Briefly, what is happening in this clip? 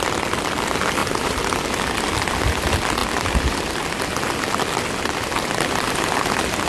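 Steady rain: a dense, even patter of many drops.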